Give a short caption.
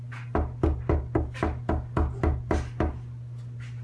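Knuckles knocking on a panelled interior door.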